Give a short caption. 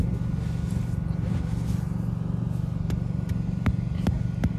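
A vehicle engine running steadily with a low, even rumble.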